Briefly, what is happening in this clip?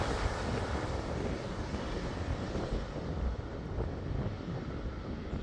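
Jet engine noise of an Airbus A321neo airliner fading as it flies away on final approach, the high hiss dying out first and a low rumble lingering.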